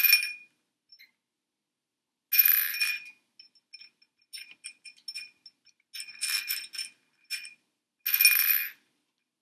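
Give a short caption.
Marbles dropped one at a time into a glass bowl, each landing with a short ringing clink.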